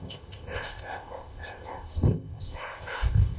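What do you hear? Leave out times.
A stiff dry paintbrush scratching in quick strokes over a plaster figure.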